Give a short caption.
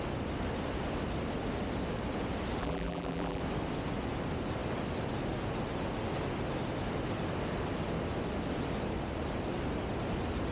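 Mountain creek rushing as whitewater over boulders and small falls in a narrow rock gorge: a loud, steady rush of water with no let-up.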